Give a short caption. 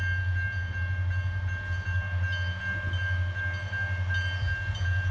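Diesel freight locomotives, CN #5281 and #5328, running with a steady low engine rumble as they approach.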